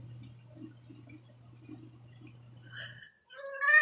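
Electrolux front-load washing machine running: a steady low hum with soft, evenly repeating swishes of the tumbling drum, which cuts off about three seconds in. Near the end comes a short, louder rising call, a meow from the Siamese cat.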